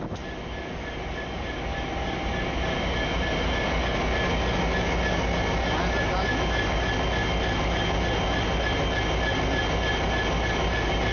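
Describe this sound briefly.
An Amtrak diesel passenger train running alongside a station platform.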